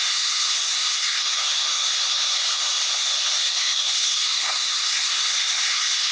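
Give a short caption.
Sawmill band saw running, its blade ripping lengthwise through a wooden plank fed past it: a steady, loud hiss.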